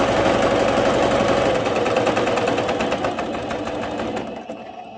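Singer C5205 computerised sewing machine running a long straight stitch at maximum thread tension, gathering the fabric as it sews. It runs steadily, then winds down and stops near the end.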